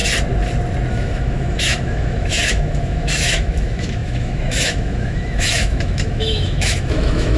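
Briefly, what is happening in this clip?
Steady low rumble of vehicle traffic.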